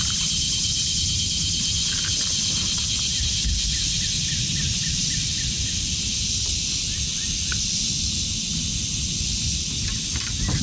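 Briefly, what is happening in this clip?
Steady, shimmering drone of insects.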